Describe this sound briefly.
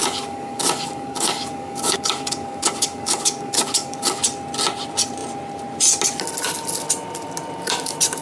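Chef's knife slicing an onion on a plastic cutting board.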